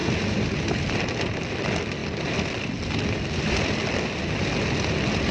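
Heavy rain falling on a car's windshield and roof, heard from inside the moving car: a steady, dense hiss.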